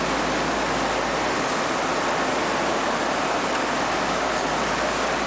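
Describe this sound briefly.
Wet-mix shotcrete nozzle on a Putzmeister spraying arm: compressed air blasting concrete onto tunnel rock as a loud, steady, unbroken rushing hiss.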